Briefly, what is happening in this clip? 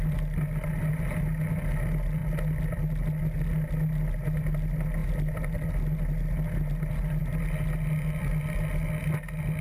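Loud, steady rumble of road vibration and wind picked up by a GoPro Hero 2 clamped to a bicycle's seat post as the bike rides over a gravel track.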